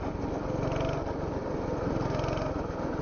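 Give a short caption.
Go-kart's small petrol engine running under throttle, heard from the driver's seat. Its pitch climbs slowly as the kart speeds up along the straight.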